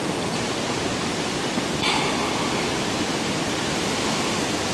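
Steady, even outdoor hiss with no clear single source, and a short rustle about one and a half seconds in.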